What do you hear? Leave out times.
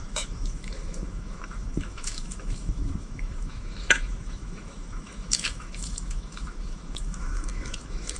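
A person eating fried rice: close chewing with scattered small clicks and smacks.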